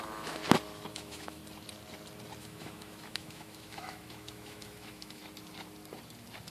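Hoofbeats of a grey pony trotting on a sand arena, a run of light irregular clip-clops, with one sharp knock about half a second in.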